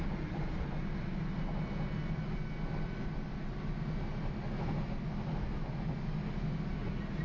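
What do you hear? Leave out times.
Dennis Lance single-decker bus's diesel engine heard from inside the saloon, pulling through its ZF gearbox, with the engine note rising and dropping several times. The body and interior fittings rattle throughout.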